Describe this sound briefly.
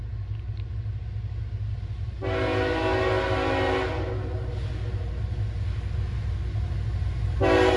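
A CSX freight locomotive's multi-chime air horn sounds the grade-crossing signal as the train approaches.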